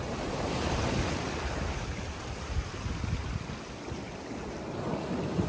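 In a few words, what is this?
ocean waves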